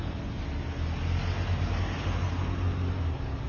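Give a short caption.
Motor vehicles of a cycle race convoy driving up the hill past the spectators one after another. Their engines run continuously, swelling and fading as each one goes by.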